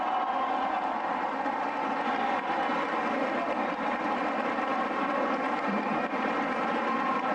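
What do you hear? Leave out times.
A large indoor crowd applauding and cheering in a long, steady ovation after a political announcement.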